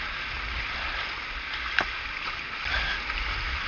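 Whitewater rapids rushing steadily around a kayak, with one sharp knock about two seconds in.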